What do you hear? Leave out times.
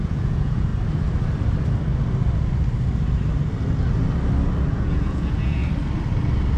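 Motor scooters running slowly past through a crowded street market, a steady low engine rumble mixed with the background chatter of shoppers and vendors.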